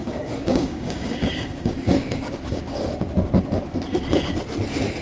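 Flat paintbrush rubbing acrylic paint across cloth stretched taut in an embroidery hoop, blending it in: faint, irregular scratchy strokes with a few light ticks.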